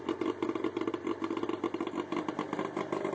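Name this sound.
outboard motor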